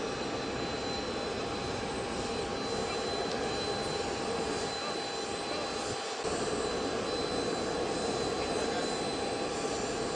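Business jet engines running: a steady rushing noise with a constant high-pitched whine.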